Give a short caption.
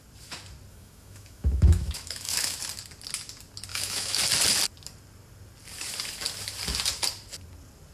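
Plastic grocery bags and produce wrappers rustling and crinkling in irregular bursts as groceries are unpacked and handled, with quiet gaps between.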